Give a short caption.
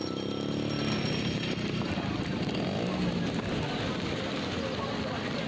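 Street traffic.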